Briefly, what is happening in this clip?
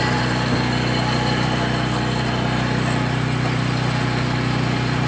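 Kalamazoo 8C horizontal metal-cutting band saw running steadily, its blade sawing through 1/4 inch wall steel square tubing. A steady motor hum.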